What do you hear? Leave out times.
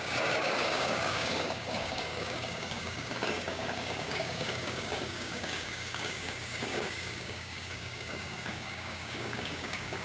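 Toy train running steadily on its track.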